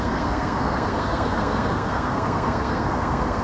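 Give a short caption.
Steady outdoor background noise over open farmland.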